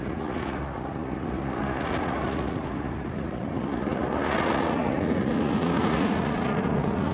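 A fixed-wing aircraft flying past, its engine noise loud throughout, swelling to a peak around the middle and easing off near the end.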